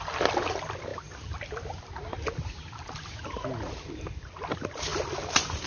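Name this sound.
water splashing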